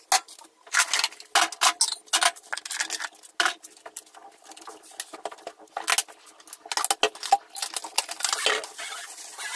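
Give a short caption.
Kitchen cleaning: a sponge scrubbing a glass jar and its metal lid, with rapid scratchy squeaks and clinks of glass and metal.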